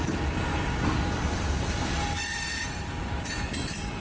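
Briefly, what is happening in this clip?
Loaded coal hopper cars rolling past, steel wheels running on the rail with a constant rumble and clatter, and high-pitched wheel squeal that comes and goes.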